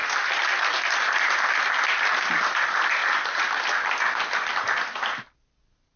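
Audience applauding, a dense even patter of hand claps that cuts off suddenly about five seconds in.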